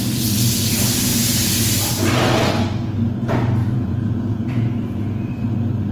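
Minced chicken sizzling in a frying pan over a steady low hum. The sizzle dies away about halfway through, and a single click follows about a second later.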